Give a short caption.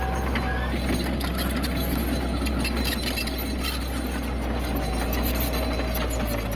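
Heavy diesel earthmoving machinery running steadily, with repeated metallic clanks and rattles over a low engine drone as rocky soil is unloaded and pushed.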